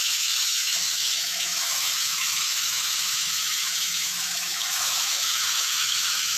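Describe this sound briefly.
Turmeric-and-salt-coated fish pieces sizzling in hot mustard oil in a kadhai, deep-frying on a medium flame.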